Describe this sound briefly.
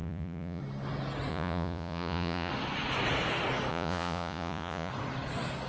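Small waves washing up on a sandy beach in slow swells, with a steady engine hum underneath.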